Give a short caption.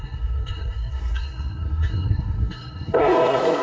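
A Norfolk Southern diesel freight locomotive's multi-chime air horn sounds a long blast, a short one and another long one, the crossing signal pattern, as the train rolls past.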